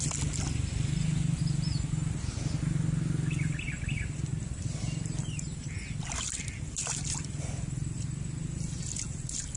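Water buffalo wallowing in a shallow muddy pool: a few short, sharp splashes and slaps of water as they shift and flick their tails, the two loudest about six and a half seconds in, over a steady low outdoor rumble.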